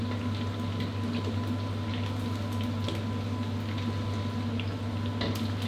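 Mid-joint chicken wings deep-frying in a wok of hot oil, nearly done and turning golden: a steady bubbling sizzle full of small crackles, over a steady low hum.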